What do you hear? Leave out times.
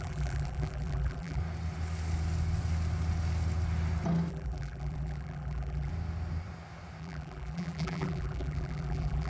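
Takeuchi TB250 mini excavator's diesel engine running steadily under working load, easing off briefly a few times.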